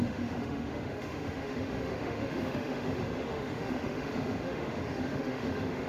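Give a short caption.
Passenger coaches of a Pakistan Railways express train rolling past close by, their wheels running on the track in a loud, steady rumble.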